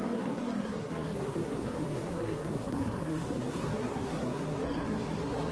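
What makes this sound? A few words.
outboard motor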